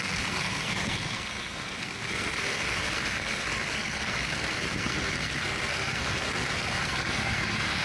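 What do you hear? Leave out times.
Heavy rain falling on a wet city street, a steady hiss, with the engines of passing three-wheeled auto-rickshaws and other traffic running underneath.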